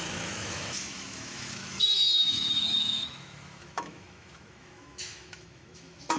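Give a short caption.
Passing road-vehicle noise building up and fading.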